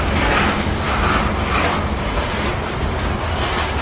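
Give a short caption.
Coal cars of a freight train rolling steadily past at close range: a continuous rumble of steel wheels on rail, with repeated clickety-clack clicks from the wheels.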